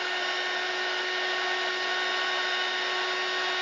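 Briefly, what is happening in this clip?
Electric heat gun running steadily, its fan blowing with a steady whine over a rushing hiss.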